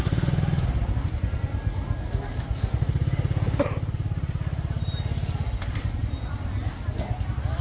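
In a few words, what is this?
motor scooter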